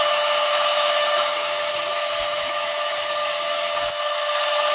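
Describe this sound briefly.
SawStop 1.75 hp cabinet table saw running with a steady whine while its blade rips through oak plywood sheets.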